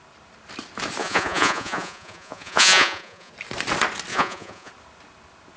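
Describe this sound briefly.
A sheet of paper being sliced with a Buck Vantage Force Pro folding knife's S30V blade as a sharpness test. There are rustling stretches of paper handling and cutting, and about five sharp, crisp snaps.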